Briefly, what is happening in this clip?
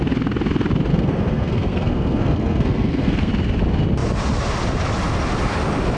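MV-22 Osprey tiltrotor's engines and proprotors running as a loud, steady rumble.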